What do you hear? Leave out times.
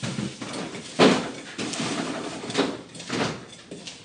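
Kitchen clatter: pots, dishes and utensils being handled, with scattered knocks and clinks.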